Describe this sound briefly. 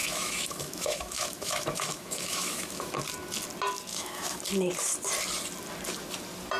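Wooden spatula stirring flour- and egg-coated onion slices in a stainless steel mixing bowl.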